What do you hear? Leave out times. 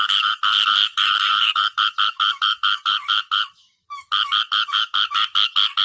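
Khiat i-mo frogs (เขียดอีโม้) calling in long bouts of rapid pulsed croaks.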